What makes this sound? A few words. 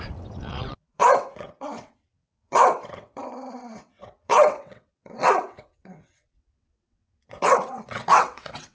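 pig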